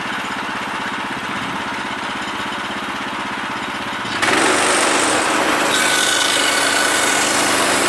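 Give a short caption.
Woodland Mills portable bandsaw mill's small gas engine running at low speed.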